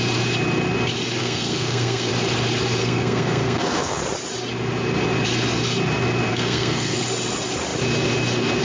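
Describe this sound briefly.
Belt sander running steadily with a high whine, its sanding belt grinding a wooden knife-handle block held against it.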